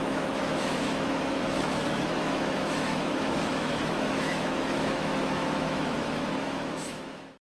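Ponsse Scorpion King forest harvester working: its diesel engine and hydraulics run steadily under load, with a few held whining tones in the sound. The sound fades out about a second before the end.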